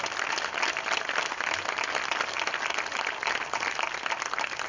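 Audience applauding steadily, a dense patter of many hands clapping, greeting a band member as he is introduced.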